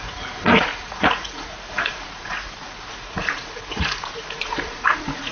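Bare fingers mixing rice into a wet egg curry on a plate, making soft squelches and a scatter of small sharp clicks, the loudest about half a second in.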